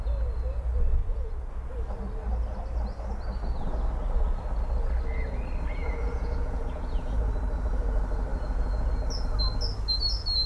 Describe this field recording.
bird communication on a back road. (roland r-07)